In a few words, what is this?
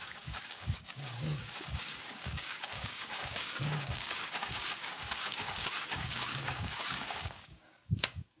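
water tap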